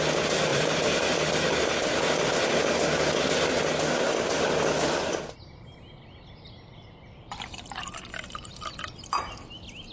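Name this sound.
milking machine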